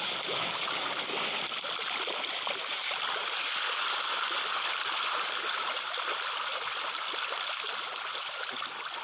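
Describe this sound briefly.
A dense shoal of fish feeding at the water surface, churning and splashing without pause.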